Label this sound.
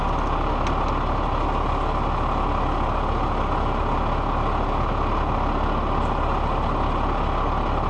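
tow truck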